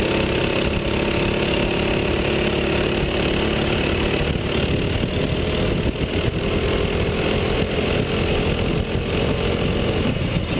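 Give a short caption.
Racing go-kart engine running hard, heard from on board the kart.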